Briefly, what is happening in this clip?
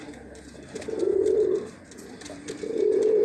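Domestic pigeons cooing.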